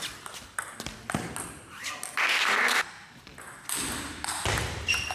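A fast table tennis rally: the plastic ball clicks sharply off the rubber bats and the table several times a second. About two and a half seconds in, a loud cheer breaks out as the point ends.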